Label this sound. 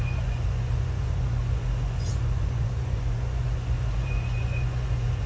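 room tone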